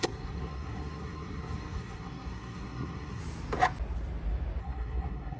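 Long-handled squeegee worked over a truck's cab window, with a sharp click just after the start and one short squeak of the rubber on the glass about four seconds in. Under it runs a steady low hum from an idling vehicle.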